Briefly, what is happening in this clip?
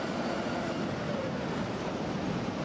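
City street traffic with red double-decker buses driving past: a steady, loud rush of engine and tyre noise.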